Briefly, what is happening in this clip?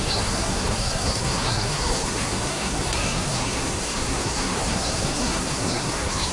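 Steady rain hiss with faint, high bird chirps over it.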